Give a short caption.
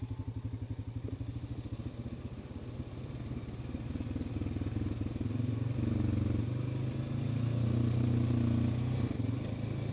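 Honda Rancher 420 ATV's single-cylinder four-stroke engine running at trail speed.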